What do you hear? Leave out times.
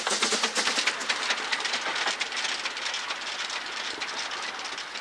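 Loud steady hiss of steam venting from narrow-gauge 0-4-4-0 steam locomotive No. 5 Hamra's cylinder drain cocks.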